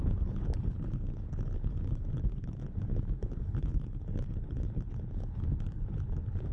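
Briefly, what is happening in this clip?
Wind rushing and buffeting over the microphone of a moving camera, a steady low rumble throughout.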